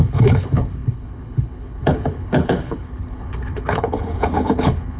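Scattered knocks, clicks and rubs of hands handling a plastic oil bottle and the engine's rocker-cover oil filler cap while topping up the oil, in a few short clusters.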